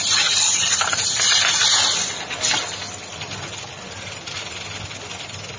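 Water hissing and spraying under pressure as it is forced through an RO membrane housing to flush salt deposits out of the membrane. The loud spray drops off about two and a half seconds in to a quieter steady hiss.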